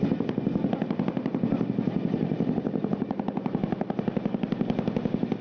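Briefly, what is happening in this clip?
MH-47 Chinook tandem-rotor helicopter hovering low over water: the rapid, steady beat of its two rotors.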